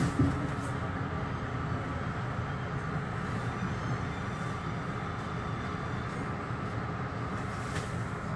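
Metro-North commuter train running along the track, heard from inside at the front: a steady rumble of wheels on rail with a faint whine above it. There is a sharper knock about half a second in and a couple of short hissing bursts near the start and near the end.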